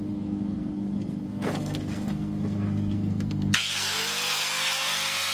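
Angle grinder switched on about three and a half seconds in, its motor whine rising as it spins up and then running steadily at full speed with a loud hiss, set against the steel exhaust pipe to cut it.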